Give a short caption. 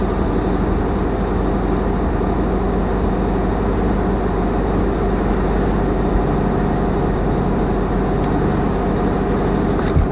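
The air-cooled flat-four engine of a vintage Volkswagen Beetle running steadily at low revs, heard from inside the cabin. A few sharp knocks or clicks stand out above it.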